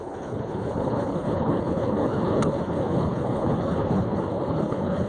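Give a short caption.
Steady road and wind noise inside a car's cabin at high speed, with a few faint clicks.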